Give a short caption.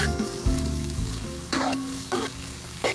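Crab sticks and mixed vegetables stir-fried in a hot oiled pan: a steady sizzle.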